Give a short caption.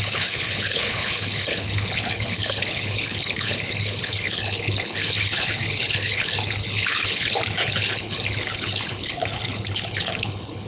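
Stock poured in a thin stream into a stainless steel pot of roux, with a wooden spoon stirring and clicking against the pot.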